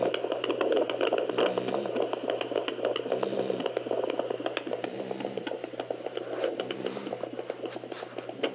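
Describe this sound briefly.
Pocket fetal Doppler's loudspeaker giving a whooshing hiss from the probe on a pregnant French Bulldog's belly.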